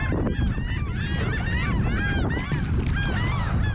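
A flock of birds calling, many short arching calls overlapping one another without a break, over a low steady rumble of wind on the microphone.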